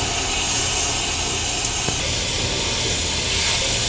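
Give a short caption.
Oxy-fuel cutting torch hissing steadily as it burns out the old fire tubes from a steam boiler's tube sheet.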